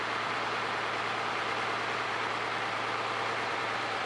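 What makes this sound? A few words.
diesel engine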